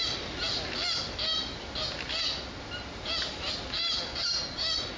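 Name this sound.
animal calls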